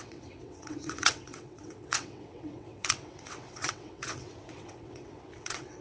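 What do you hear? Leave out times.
A 3x3 Rubik's cube being turned by hand.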